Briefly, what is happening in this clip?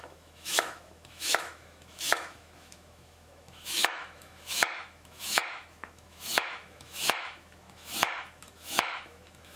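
Chef's knife chopping through a Korean radish onto a wooden cutting board, each stroke a crisp separate chop.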